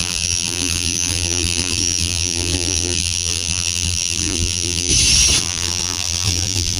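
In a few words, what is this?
insects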